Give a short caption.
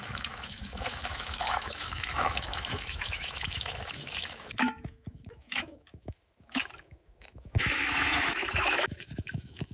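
Wet sloshing and dripping of raw chicken pieces being handled and put into a metal pot, in several short stretches with gaps between them.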